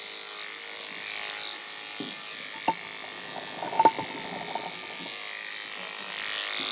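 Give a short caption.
Electric hair clippers running with a steady buzz while fading the back of the neck short.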